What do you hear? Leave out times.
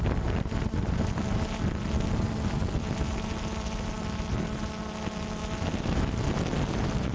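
Quadcopter's electric motors and propellers buzzing steadily, with wind noise over the microphone. The pitch of the motors wavers and shifts as the drone manoeuvres.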